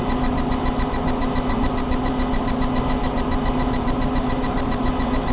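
Steady machine hum with a fast, even pulsing in its loudness, like a fan or small motor running without a break.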